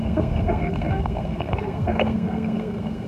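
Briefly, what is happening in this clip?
A flock of mallards giving soft, faint calls: many short low quacks and chatters scattered through.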